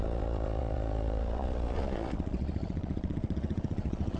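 Single-cylinder motorcycle engine running, a steady drone that turns into a rapid, even thumping about two seconds in.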